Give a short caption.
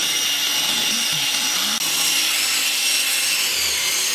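Cordless drill running steadily, spinning a foam polishing pad loaded with plastic polish against a plastic headlight lens to buff out its haze. It makes a steady high whine with a faint rubbing.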